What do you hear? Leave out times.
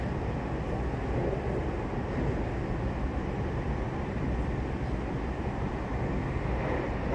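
Commuter train heard from inside the passenger car while running through a tunnel: a steady, loud rumble of wheels and running gear on the rails, swelling a few times.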